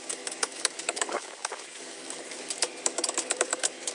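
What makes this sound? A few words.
branches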